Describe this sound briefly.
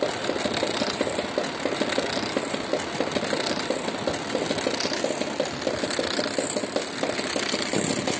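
Homemade motor-driven drum machine built from metal construction-kit strips running, its long rubber-band-tipped sticks tapping a plastic tub in a rapid, even rhythm over the whir and rattle of the motor and gears, with a high, wavering motor whine.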